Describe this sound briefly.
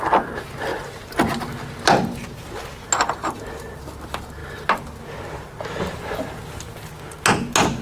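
Sharp metallic knocks and taps from work on a greasy steel roller drive chain and its sprocket as a link is fitted.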